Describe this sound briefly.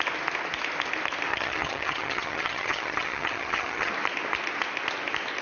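Audience applauding: a steady run of many hands clapping.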